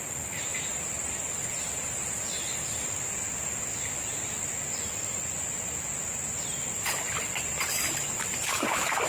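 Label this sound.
insects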